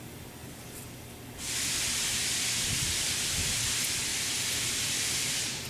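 A loud, steady hiss that starts suddenly about one and a half seconds in and dies away about four seconds later, over a low steady hum.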